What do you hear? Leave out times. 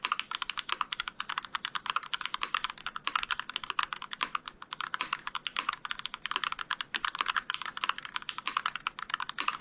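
Steady, fast typing on a GSKT-00 custom mechanical keyboard fitted with lubed Fei switches in an aluminium plate, GMK keycaps, and no sound dampening. A dense, even stream of keystrokes.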